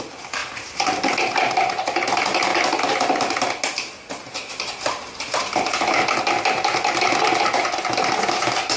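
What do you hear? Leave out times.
Fork beating a milky liquid mixture in a tall plastic measuring cup: a fast, steady clicking of metal against plastic.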